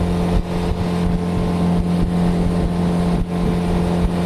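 A boat's outboard motor running steadily at cruising speed, a constant drone, with wind buffeting the microphone as the boat moves.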